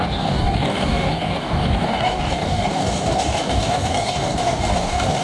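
Water boiling on a wood-burning camp stove: a steady rushing hiss over a low rumble.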